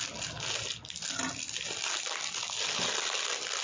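Plastic packaging crinkling and rustling as a bubble-wrap mailer and the clear plastic bag inside are cut open with scissors and pulled apart, in irregular crackles.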